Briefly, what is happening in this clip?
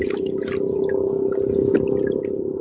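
Splashing and dripping of shallow water with clicks and rustles as a gill net is handled and fish are picked out of it by hand, over a steady low droning hum.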